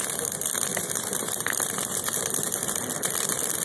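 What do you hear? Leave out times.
Dry Christmas tree branches burning in a bonfire, crackling and popping continuously in a dense run of small irregular snaps over the hiss of the flames.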